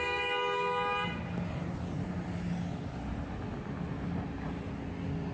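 A car horn gives one steady toot lasting about a second, followed by the steady noise of passing road traffic.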